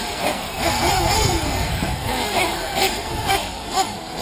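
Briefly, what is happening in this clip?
Several 1/8-scale nitro RC buggy engines racing, their high-pitched whine rising and falling constantly as they rev through the track.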